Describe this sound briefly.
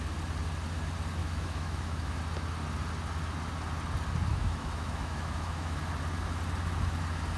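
Steady low rumble of road vehicles idling.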